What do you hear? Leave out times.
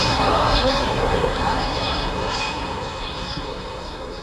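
Birds chirping over a soft background hiss.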